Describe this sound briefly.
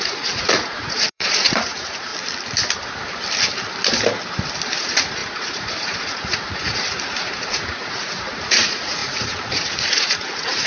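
Plastic courier mailer bag being crinkled, pulled and torn open by hand: irregular rustling and sharp crackles over a steady hiss.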